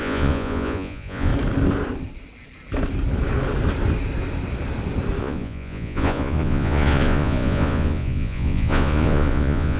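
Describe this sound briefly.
Wind rushing over a helmet-mounted camera's microphone and mountain bike tyres rolling on dry dirt trail while riding fast downhill, with occasional knocks from the bike over bumps and jumps.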